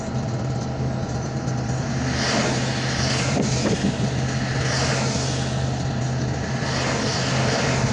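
Car engine idling with a steady low hum, heard from inside the cabin on a rainy day, with swells of hiss every two to three seconds from the windshield wiper and wet road. A single short thunk comes about three seconds in, as the wiper sweeps.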